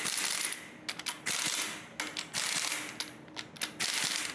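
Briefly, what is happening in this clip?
Impact wrench hammering bolts down in repeated short rattling bursts, running in the bolts that hold the output retainer down on a marine gearbox housing.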